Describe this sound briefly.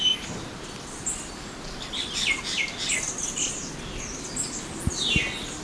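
Several birds chirping and calling in quick clusters of short, high notes.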